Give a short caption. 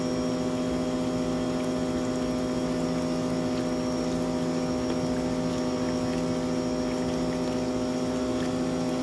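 Sun Joe SPX3000 electric pressure washer running steadily under load, driving a sewer jetter hose into a clogged drain line, with a constant motor-and-pump hum. Dirty water gushes from the drain pipe and splashes into a tub of water.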